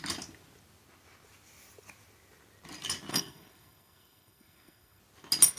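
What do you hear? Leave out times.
Pogs clattering as they are set down on a stack on a metal tin lid, in three brief clusters of clicks.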